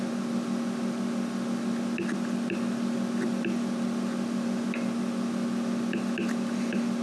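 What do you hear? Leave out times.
Stylus tip tapping and clicking on a tablet's glass screen during handwriting: about ten short, sharp ticks at irregular intervals, over a faint steady low hum.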